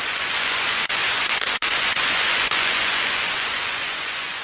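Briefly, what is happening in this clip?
Television static.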